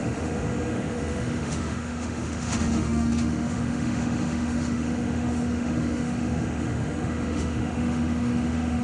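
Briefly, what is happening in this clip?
ODB LCT650 leaf vacuum running steadily, its engine and fan drawing in dry leaves, with scattered sharp clicks and rattles as leaves and twigs strike the impeller.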